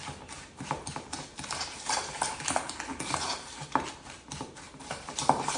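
Fork scraping and clinking against a stainless steel mixing bowl, stirring chopped pecans into a thick brown-sugar and butter paste in quick, irregular strokes.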